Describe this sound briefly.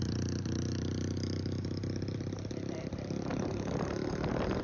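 Tuned Yamaha Exciter 150 motorcycle with a 62zz big-bore single-cylinder four-stroke engine, ridden and revved hard.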